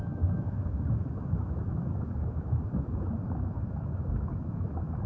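Underwater ambience: a low, steady rumbling wash with faint scattered crackles.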